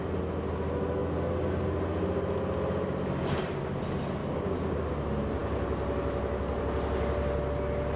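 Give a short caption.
Diesel engine and drivetrain of a 2008 New Flyer D40LF transit bus heard from inside the cabin as the bus pulls away and accelerates, over steady road noise.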